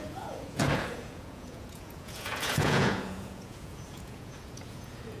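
A thin wooden skewer being snapped by hand: a sharp crack at the start, another about half a second in, and a louder, longer crack about two and a half seconds in.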